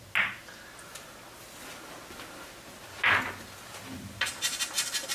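Pool shot: the cue tip strikes the cue ball, and a sharp ball-on-ball clack follows just under a second later. Another sharp clack of a ball comes near three and a half seconds in. In the last second, pool balls give a run of light clicks and rattles as they are handled on the table.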